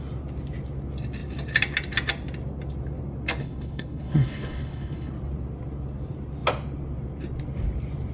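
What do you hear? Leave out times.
Ratchet wrench clicking in scattered single ticks and short runs as it turns a fuel injector puller tool on a BMW S63 V8, with brief metallic scrapes and a steady low hum underneath.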